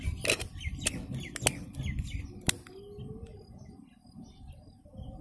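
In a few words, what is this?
phone cover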